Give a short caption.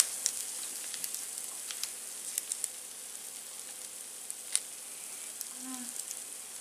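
Small plastic packet of bath bomb powder crinkling as it is shaken and squeezed empty over a ceramic mug. Scattered light clicks run through it.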